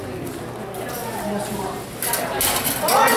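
Steel rapiers clashing in a fencing exchange: a quick run of sharp clicks and clatter beginning a little past halfway. A loud yell that rises steeply in pitch follows near the end and is the loudest sound.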